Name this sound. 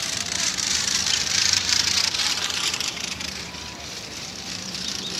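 rushing noise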